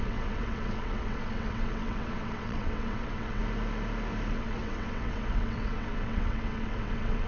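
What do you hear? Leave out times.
Dacia Solenza car engine running at a steady, unchanging speed.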